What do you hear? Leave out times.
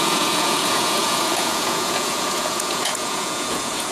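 Liectroux B6009 robot vacuum cleaner running over carpet: a steady motor and suction noise with a thin whine and a few sharp clicks.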